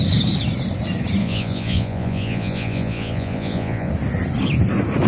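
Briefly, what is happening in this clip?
Birds chirping faintly here and there over a steady outdoor background hiss.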